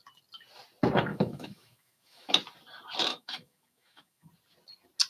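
Bottles being handled on a table: a few soft knocks and clicks, a louder knock about a second in, and a sharp click near the end.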